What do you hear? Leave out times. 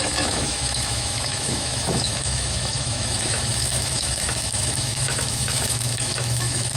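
Sliced bitter gourd (karela) sizzling as it fries in hot oil in a metal karahi, a wooden spoon stirring through it. A steady sizzle with scattered crackles, over a low steady hum.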